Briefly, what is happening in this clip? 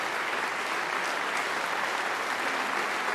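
Audience applauding steadily, many hands clapping at once in a continuous wash of claps.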